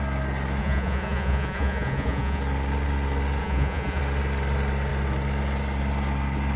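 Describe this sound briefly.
Kubota BX compact tractor's three-cylinder diesel engine running at a steady, even speed, with a few faint clicks.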